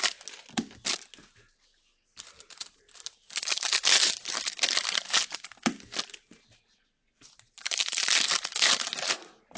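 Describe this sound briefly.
Trading-card pack wrappers being torn open and crinkled by hand, in four loud bursts of crinkling with short pauses between.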